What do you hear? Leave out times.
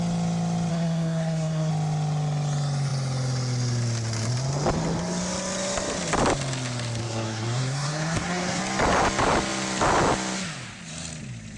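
Ford XF Falcon ute's straight-six engine held at high revs in a burnout, the rear tyres spinning with a steady hiss of tyre noise.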